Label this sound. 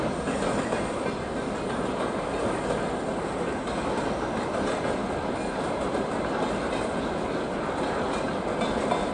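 freight train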